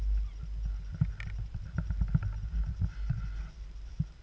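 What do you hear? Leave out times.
Skis running over snow: a low rumble with irregular thumps.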